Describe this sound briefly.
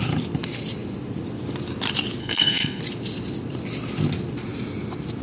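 Baseball trading cards being handled and flipped through in the hands: faint slides and rustles of card stock.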